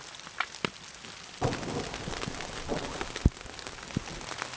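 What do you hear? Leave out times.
Rain falling, a dense spatter of many small drop ticks, with a few louder knocks mixed in.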